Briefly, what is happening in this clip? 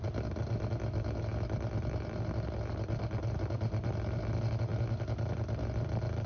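Engine of a homebuilt open-wheel roadster with aluminium bodywork, running steadily under way and heard from the open cockpit.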